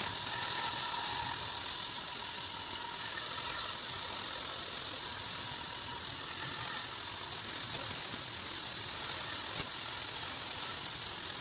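Band saw running and cutting through a thick wooden block, a steady high-pitched whine over the machine's hum.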